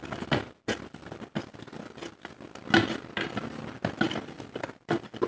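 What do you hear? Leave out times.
Fingers mixing rice on a stainless-steel plate, making irregular short, soft squishing sounds.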